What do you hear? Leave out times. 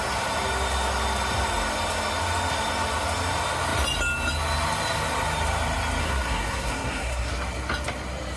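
Electric pipe threading machine running steadily.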